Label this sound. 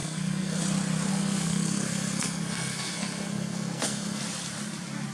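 engine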